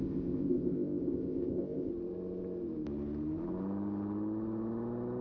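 Jeep Gladiator engine revving through its Borla ATAK exhaust with dual tips, held at raised revs with the pitch slowly climbing, dropping briefly about halfway through and then climbing again higher.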